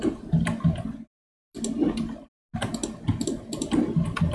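Computer keyboard keys clicking and tapping, probably with mouse clicks, as Blender hotkeys are pressed. It comes in three short bursts, each cutting off abruptly.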